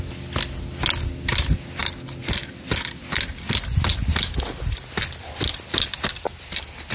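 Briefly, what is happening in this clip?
Dry twigs and brush crackling and snapping in quick, irregular clicks.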